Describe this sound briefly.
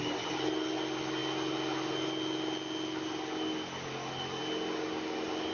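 Electric jigsaw cutting through a wooden panel, its motor whining steadily.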